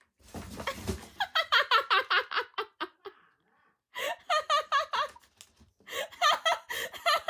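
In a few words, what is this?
laughter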